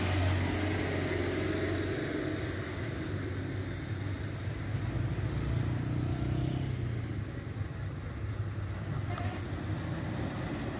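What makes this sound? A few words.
truck engine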